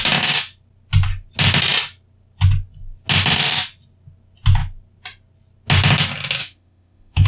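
A six-sided die rolled four times, each roll a clattering burst of about half a second, each followed about a second later by a single computer keyboard keystroke entering the number that came up.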